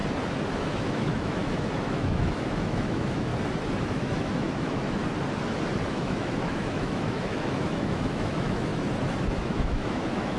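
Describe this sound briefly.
Hurricane wind and driving rain: a loud, steady rush of noise with no let-up, the wind buffeting the microphone.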